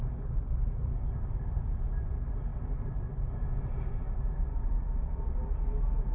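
A city tram running along street track, heard from its driver's cab: a steady rumble of wheels on the rails with a faint whine that slowly drops in pitch near the end. A single sharp tick just before the end.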